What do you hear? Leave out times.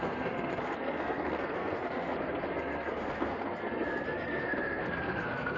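Motorcycle on the move, picked up by the rider's head-worn Google Glass: a steady rush of wind and engine noise, with a thin whine that slowly rises and falls in pitch.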